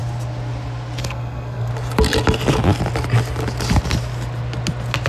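Handling noise on a desk: a run of sharp clicks, knocks and rustles about two seconds in, and two more knocks near the end. A steady low hum sits underneath.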